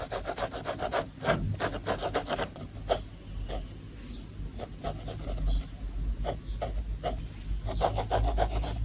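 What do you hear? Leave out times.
Mechanical pencil with 2B lead scratching on sketchbook paper in quick back-and-forth hatching strokes, faint and coming in runs of rapid strokes.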